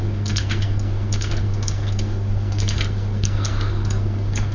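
Computer keyboard and mouse clicks: scattered light, irregular clicks over a steady low hum.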